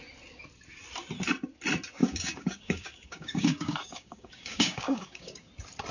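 Plastic mesh basket being handled, the spiny gourds inside shifting and knocking with a string of clicks and rustles, the loudest knocks near the end. A few brief low pitched sounds come in between.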